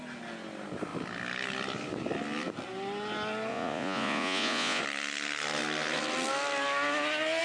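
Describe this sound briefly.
Several motorcycles running on a race circuit, their engines revving up and down through the gears as they pass, often more than one at once.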